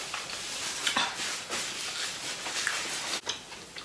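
Close-miked eating sounds: quiet chewing and mouth noises, with a few short clicks and rustles as burger and fries are handled.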